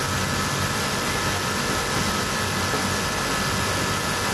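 Brother twin-needle industrial lockstitch sewing machine running steadily at speed, stitching a topstitch along a fabric band, with a steady high whine over a continuous rattling hiss.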